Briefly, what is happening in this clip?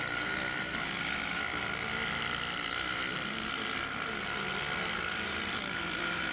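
Quad bike (ATV) engine running under throttle while riding, its note wavering slightly, with wind rushing over the helmet-mounted camera.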